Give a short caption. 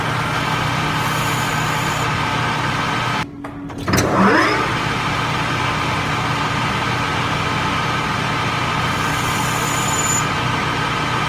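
Small lathe turning a 17-4 stainless steel shaft.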